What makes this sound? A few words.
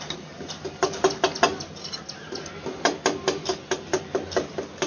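whisk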